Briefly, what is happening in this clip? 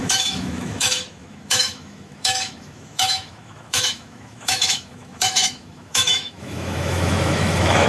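About ten evenly spaced hammer blows on metal, each with a short ring.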